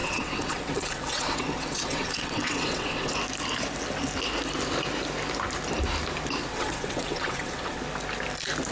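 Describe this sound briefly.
Two people eating roast chicken by hand: meat tearing off the bone and wet chewing, with many scattered short clicks and smacks.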